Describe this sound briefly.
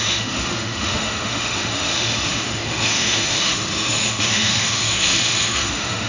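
Queensland Rail New Generation Rollingstock electric train passing close by, its wheels squealing and rumbling on the rails.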